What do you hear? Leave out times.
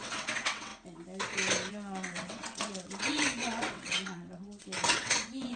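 Dishes and cutlery clattering and clinking at a kitchen sink as they are washed.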